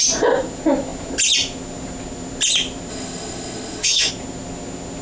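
African grey parrot vocalising with short high chirps and whistles: two quick chirps at the start, a lower sliding call about half a second in, then three single whistled notes spaced a second or more apart.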